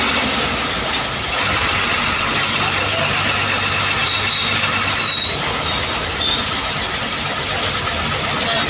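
Inside a moving bus: the engine running with a low hum and road noise as it drives along, with a few brief high squeaks about halfway through.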